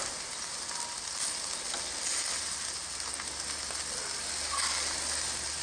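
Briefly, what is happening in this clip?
Meat skewers and bacon-wrapped patties sizzling on a hot charcoal grill: a steady hissing sizzle with a few sharp crackles.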